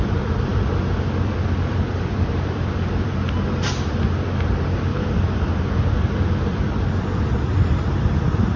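Capitol Corridor passenger train pulling away from the platform: the steady low rumble of its diesel locomotive and the cars rolling on the rails. A short, sharp hiss of air comes about four seconds in.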